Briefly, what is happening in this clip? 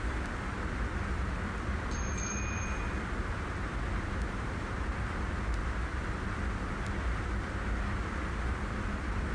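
Steady low rumble and hiss of room tone, with no distinct event standing out.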